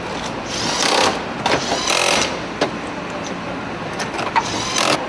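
Handheld power driver running in three short bursts, driving fasteners home, with a few small clicks between the bursts.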